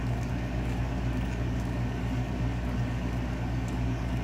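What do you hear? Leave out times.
Steady low mechanical hum with several fixed low tones, with a few faint light clicks and rustles over it.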